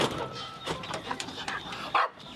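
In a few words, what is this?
animal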